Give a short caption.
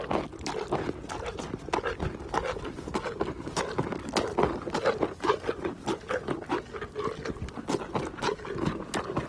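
A pony crunching and chewing carrots close up: a steady run of crisp crunches.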